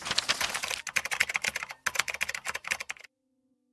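Rapid clicking of keyboard typing, in three runs of about a second each, stopping a little over three seconds in.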